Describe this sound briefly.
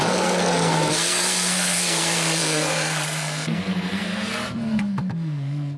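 Off-road rally 4x4 engine revving hard at speed, its note climbing and dropping again and again through gear changes.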